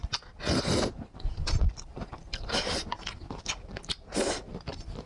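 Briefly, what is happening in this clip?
Close-miked eating of saucy black-bean noodles: several loud slurps of noodles.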